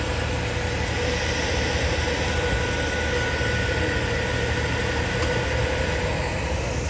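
A steady, loud engine drone with a constant low rumble and a few fixed whining tones over it, holding the same pitch and level throughout with no rise or fall.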